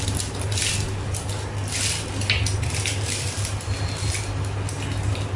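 Aluminium foil crinkling and crackling in irregular bursts as it is folded and pressed by hand around a small lamp to shape a vessel, with a steady low hum underneath.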